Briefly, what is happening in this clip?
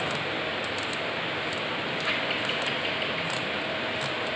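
CNC milling machine running: a steady machine hum with a faint, steady high whine.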